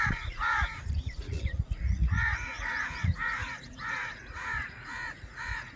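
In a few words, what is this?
crow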